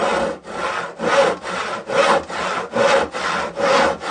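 Hand tool worked back and forth on wood in rhythmic rasping strokes, about two a second.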